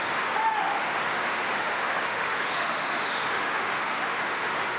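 Large convention audience giving a standing ovation: steady applause.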